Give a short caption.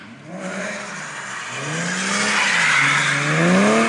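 Three drift cars, Nissan 240SXs and a Lexus IS300 with a mix of engines, slide past one after another on wet pavement, engines revving up and down and tyres squealing.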